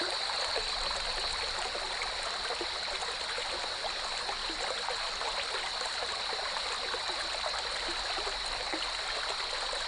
中路坑溪, Puli Township - Walking along the stream
Walking along the stream, The sound of water streams, Bird calls, Crowing sounds, Cicadas cry